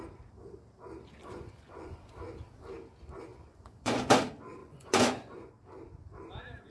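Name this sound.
animal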